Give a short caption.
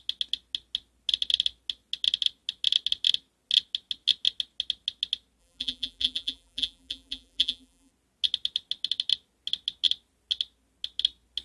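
Radalert Inspector Geiger counter clicking fast and irregularly in uneven clusters as it reads around 460 to 530 counts per minute against a used space-heater air filter. The high click rate is the sign of radioactive material built up in the filter.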